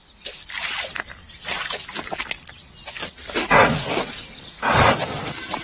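Brown bear cub nosing and foraging in wet grass: a series of faint, irregular rustles and sniffs, with two louder ones about three and a half and four and a half seconds in.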